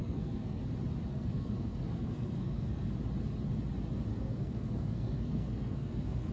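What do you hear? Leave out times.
In-car ride noise of a WMATA Breda 2000 Series Metrorail car under way: a steady rumble of wheels on rail.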